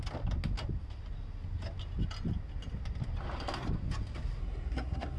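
Scattered clicks and knocks of the plastic casing and parts of an HP LaserJet Pro MFP M125a printer being handled, over a steady low rumble.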